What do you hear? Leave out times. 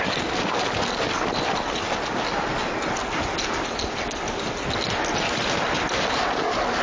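Irregular crunching footsteps in snow over a steady hiss, from dogs running and playing.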